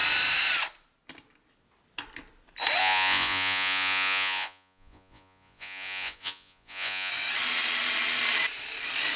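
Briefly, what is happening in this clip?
Cordless drill running in bursts, spinning up and winding down each time, while screws are driven to mount a metal draw latch on a wooden door frame.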